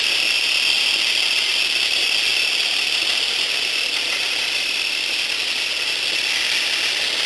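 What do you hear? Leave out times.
Small electric motor and plastic gearbox of a Lego propeller vehicle whirring as it spins the propeller.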